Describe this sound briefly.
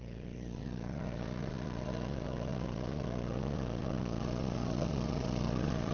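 Gasoline engine of a walk-behind field and brush mower running steadily.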